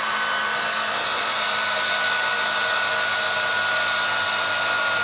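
Small electric motor of a SkyRC 1/4-scale RC motorbike running continuously at full speed: a steady whirring with a thin whine that sags slightly in pitch. The owner takes it for the speed controller playing up and driving the motor flat out.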